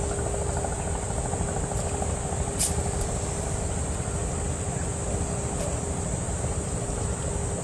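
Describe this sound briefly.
A steady, high-pitched insect chorus over a low steady hum, with a few brief sharp clicks.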